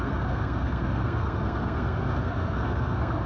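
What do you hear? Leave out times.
Ladder fire truck's diesel engine idling steadily.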